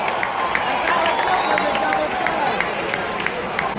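Baseball stadium crowd clapping and cheering after the fielders make a play, with sharp hand claps close by several times a second over the general crowd noise.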